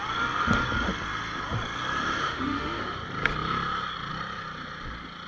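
Bajaj Pulsar 220's single-cylinder engine running under throttle as the motorcycle works its rear wheel through a deep mud rut, with a couple of short sharp knocks.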